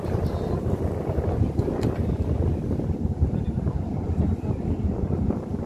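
Wind buffeting the microphone: a heavy, uneven low rumble throughout, with a brief click about two seconds in.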